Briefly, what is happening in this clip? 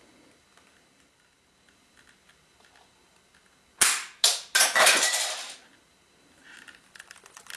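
A LEGO brick-built bolt-action sniper rifle model (ORSIS T-5000) firing.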